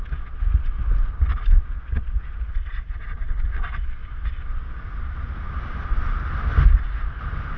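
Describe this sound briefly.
Mountain bike riding fast downhill, heard through a GoPro Hero 3's microphone.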